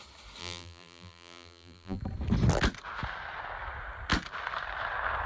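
Two shotgun shots about a second and a half apart, the first loudest and preceded by a short rustle of movement as the gun comes up.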